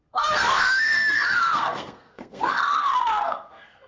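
A woman wailing in anguish: two long, loud, high-pitched cries, the first starting suddenly and lasting about a second and a half, the second shorter.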